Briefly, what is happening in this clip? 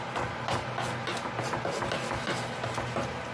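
Wooden spatula stirring sautéed kangkong and sardines in a metal pan, knocking and scraping against the pan.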